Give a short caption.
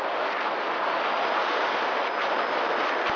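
Wind rushing over the onboard camera of an electric RC flying wing in flight, with a faint steady whine from its motor and propeller.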